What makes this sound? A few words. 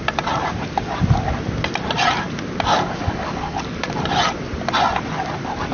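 campfire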